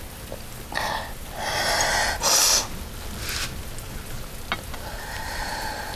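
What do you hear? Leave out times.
A woman sniffing and taking shaky, gasping breaths.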